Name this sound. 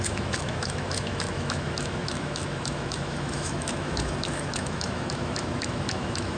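ticking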